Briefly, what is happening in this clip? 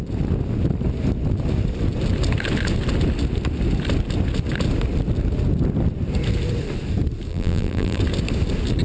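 Wind rumbling on a skier's head-mounted camera microphone during a fast run through deep powder snow, mixed with the rush of the skis through the snow.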